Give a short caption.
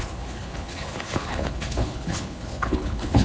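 Scattered soft knocks, clicks and rustles in a quiet room.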